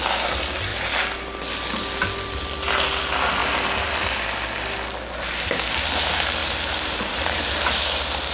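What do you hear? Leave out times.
Beaten eggs sizzling in hot oil in a wok as a wooden spatula stirs and scrapes them, with scattered light clicks of the spatula against the pan.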